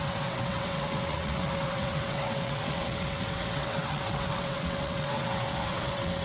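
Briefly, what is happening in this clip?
Red canister vacuum cleaner running as it is pushed over carpet.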